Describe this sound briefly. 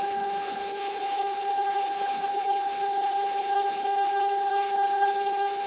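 High-speed CNC router spindle running with its bit cutting into stone under a stream of water. It gives a steady high whine with a hiss.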